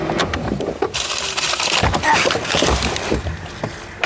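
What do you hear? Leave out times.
Rustling and clicking inside a parked car.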